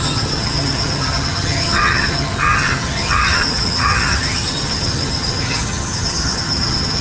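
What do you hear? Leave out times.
Wild birdsong in woodland.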